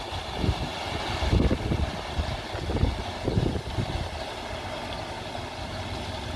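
Large SUV driving slowly through ankle-to-hubcap-deep flood water, its engine running and its tyres sloshing and splashing through the water, fading as it moves away.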